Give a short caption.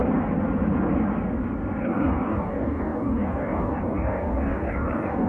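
Jet airliner passing high overhead.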